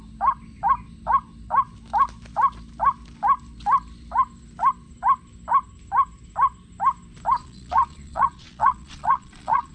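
White-breasted waterhen call played as a hunting lure through a homemade speaker: a short, rising-then-falling 'kwak' note repeated at a steady pace, a bit over twice a second. Faint rustles of footsteps in dry leaves come through from about one and a half seconds in.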